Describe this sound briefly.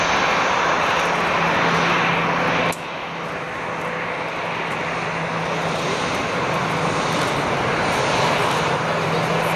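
Rolls-Royce BR710 jet engines of a Bombardier Global 5000 running at taxi power: a steady loud jet rush with a whine.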